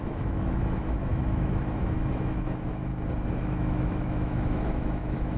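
Indian FTR 1200's V-twin engine running at a steady cruise, heard from the rider's position, with a constant rush of wind and road noise. The engine pitch holds level, with no revving or gear change.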